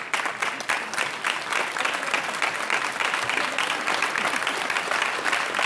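Audience applauding, many hands clapping at once; it breaks out suddenly and keeps up steadily.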